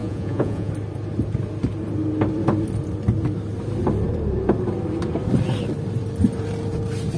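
Car moving slowly over a rutted, muddy dirt road, heard from inside the cabin: a steady engine hum over a low rumble, with scattered sharp clicks and knocks throughout.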